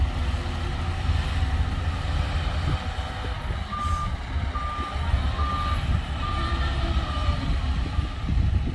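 Heavy diesel machinery rumbling steadily. From about halfway through, a reversing alarm sounds a row of short, even beeps, about one a second, as the loaded dump truck backs up.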